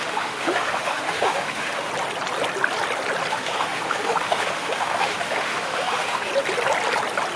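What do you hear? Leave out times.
A shallow, fast stream of water running over rocks: a steady splashing babble with small, quick splashes throughout.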